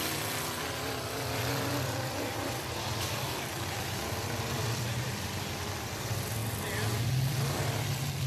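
Engines of several full-size pickup trucks in a demolition derby running and revving together, swelling a little louder near the end.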